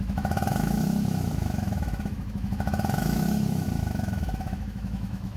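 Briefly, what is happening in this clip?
2022 Royal Enfield Classic 350's 349 cc single-cylinder engine, fitted with an HK Indori aftermarket silencer on the stock bend pipe, starting on the electric starter and idling steadily.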